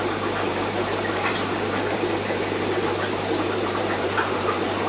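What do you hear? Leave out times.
Aquarium filter pump running: a steady low hum under a constant wash of moving water, with a few faint clicks here and there.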